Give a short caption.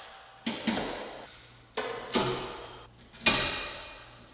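Metal light-fixture hanging hardware clanking and rattling as it is fitted to the ceiling.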